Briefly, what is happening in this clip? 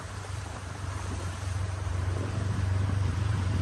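A vehicle running with a steady low hum as it moves slowly.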